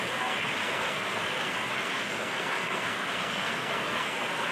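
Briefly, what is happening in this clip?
Heavy monsoon rain pouring down steadily, an even hiss of water falling on lawn and hard surfaces.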